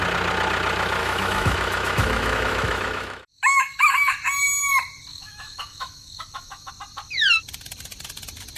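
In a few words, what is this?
tractor engine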